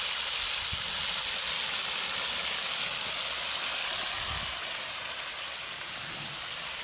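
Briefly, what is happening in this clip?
Pieces of marinated wild pork sizzling in hot oil in a frying pan as they are laid in one by one.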